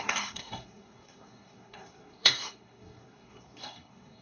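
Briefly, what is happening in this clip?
Spoon and fork clinking on ceramic dinner plates during a meal: a few scattered sharp clinks.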